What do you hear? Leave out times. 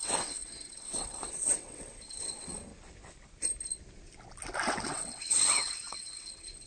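Low-level outdoor sound with a few brief, muffled voices and scattered clicks and knocks.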